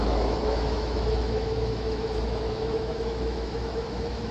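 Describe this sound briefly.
Heavy motor traffic in the street.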